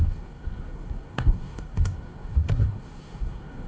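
A few faint, sharp clicks and soft knocks from a computer keyboard and mouse while code is being selected, copied and pasted.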